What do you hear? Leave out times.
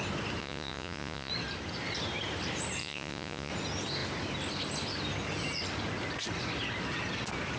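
Outdoor ambience of small birds chirping and twittering over a steady low hum of city traffic, with a few faint clicks.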